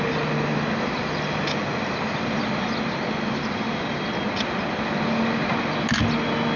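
Steady distant hum of vehicles or machinery, with one short sharp click near the end.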